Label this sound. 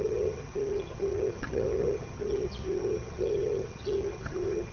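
dove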